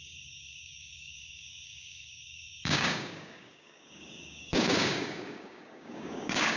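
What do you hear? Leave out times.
Steady high chirring of night insects.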